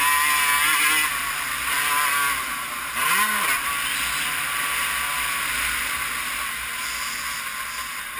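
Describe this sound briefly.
Motocross bike engine revving hard as the bike is ridden round a dirt track. The pitch climbs again and again as it accelerates and drops sharply when the rider shifts or backs off the throttle, over a steady low rumble.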